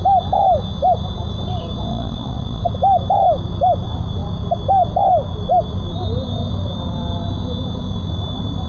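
Spotted dove cooing: three phrases of about four notes each, a couple of seconds apart, ending about five and a half seconds in.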